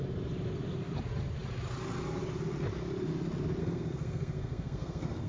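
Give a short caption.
KTM RC sport bike's single-cylinder engine running steadily while riding through traffic.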